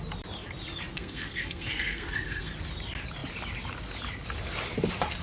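Baby macaque sucking and chewing on its fingers, with wet clicking mouth sounds and a run of faint, short, high squeaks that slide down in pitch, typical of a hungry infant monkey whimpering. A louder, rougher squeal comes about five seconds in and again just before the end.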